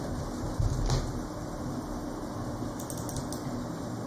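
A few clicks of a computer mouse at a desk: one sharper click with a soft low bump about a second in, then a quick cluster of fainter clicks near the end.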